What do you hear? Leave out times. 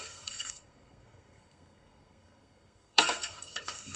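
A metal spoon clinking and scraping against a stainless steel pot while béchamel sauce is scraped out of it. The clatter comes in scattered bursts.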